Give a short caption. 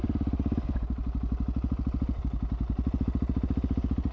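Husqvarna 701 Supermoto's single-cylinder four-stroke engine running at low revs as the bike is ridden slowly over a dirt track, a steady, even pulsing beat.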